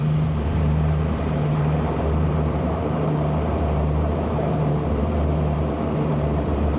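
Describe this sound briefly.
Twin Garrett TPE331 turboprops of a Turbo Commander heard from the cockpit during landing.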